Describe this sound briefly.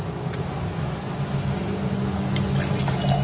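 Milk poured from a jug into a glass of rose syrup, a liquid filling sound.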